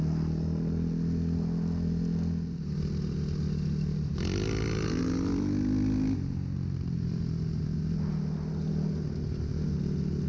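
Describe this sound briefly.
Enduro motorcycle engines running as two dirt bikes ride together. The nearer engine pulls up through the gears, rising and falling in pitch.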